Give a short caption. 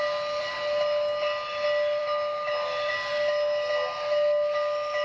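3-rail O gauge model train's onboard sound system blowing a long, steady whistle of several tones together.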